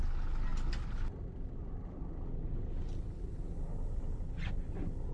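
Boat engine running with a steady low rumble; the higher hiss over it drops away about a second in.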